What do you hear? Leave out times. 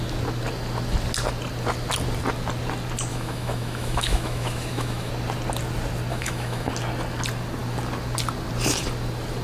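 Close-miked biting and chewing of a pickle spear and crisp french fries.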